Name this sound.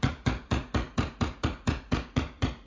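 hammer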